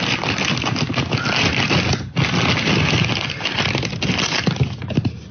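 Clear plastic zip-lock bags crinkling as they are handled, in two long stretches with a short break about two seconds in, then dying down to a few faint rustles near the end.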